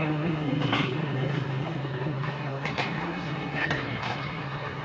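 Metal lids clinking as they are set on and against metal stew pots, a handful of light, separate clinks, over a steady low hum.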